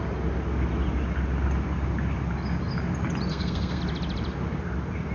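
Outdoor ambience: a steady low rumble with a few short high bird chirps, and a quick rattling trill of about a dozen notes just past the middle.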